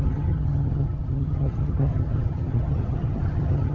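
City bus running, heard from inside the passenger cabin as a steady low rumble.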